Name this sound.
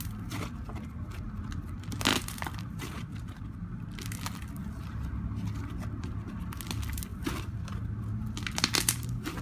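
slime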